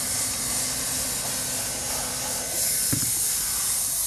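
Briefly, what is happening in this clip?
Handheld hot-air plastic welder running: a steady hiss of hot air over the hum of its blower, as it tacks and heat-welds a TPO roofing membrane overlay in place.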